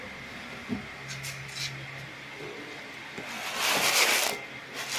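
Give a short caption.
Dry dehydrated garlic slices rustling and sliding in a plastic tray as the tray is moved, with a few sharp knocks of the tray.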